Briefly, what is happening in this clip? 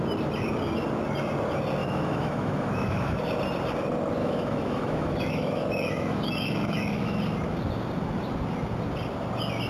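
Small birds chirping in short, repeated calls throughout, over a steady background of outdoor hiss and low hum.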